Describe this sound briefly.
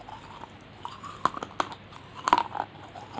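Close-miked eating of mango pieces.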